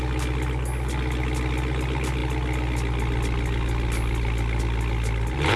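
Dodge Charger Scat Pack's 392 Hemi V8 heard through its exhaust, idling steadily. About five and a half seconds in, a quick throttle blip makes the pitch rise and fall once.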